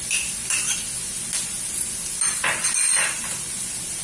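Diced onions sizzling in oil in a nonstick wok, with several sharp clicks of a metal spoon tapping against a small bowl as chopped garlic is scraped into the pan; the loudest clatter comes about three seconds in.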